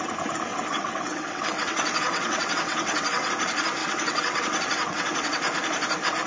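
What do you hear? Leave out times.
Home-built CoreXY 3D printer printing PLA at very high speed, up to 1000 mm/s with 40,000 mm/s² acceleration: its stepper motors and belts give a continuous buzzing whine with a rapid flutter as the print head changes direction.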